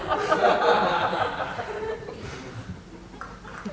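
Audience laughing, the laughter dying away about two seconds in.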